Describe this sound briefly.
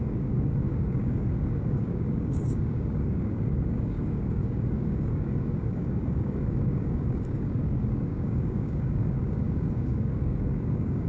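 Airliner cabin noise on the approach to landing: the jet engines and rushing air make a steady low rumble heard inside the cabin, with a faint steady hum and a few faint ticks.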